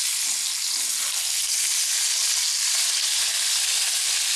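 Chilsung Cider, a carbonated lemon-lime soda, poured from a plastic bottle onto watermelon balls in a hollowed-out watermelon, fizzing with a steady hiss and small crackling pops that grows a little louder near the end.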